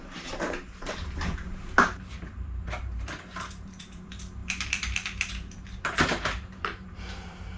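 Clear plastic tackle boxes and fishing lures being handled on a table: an irregular clatter of small plastic clicks and knocks.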